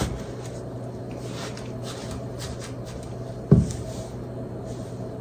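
A spatula stirring and mashing elderberries and sugar in a saucepan: faint, soft scraping strokes, with one louder thump a little under four seconds in, over a faint steady hum.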